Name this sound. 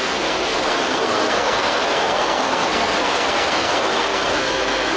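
ocean waves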